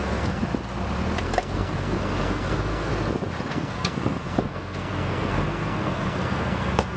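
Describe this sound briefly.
Tata backhoe loader's diesel engine running under load, its revs rising and falling as the front bucket pushes soil and rocks. Scattered sharp knocks of stones come through over the engine.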